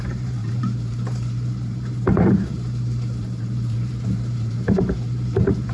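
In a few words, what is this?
pouring liquid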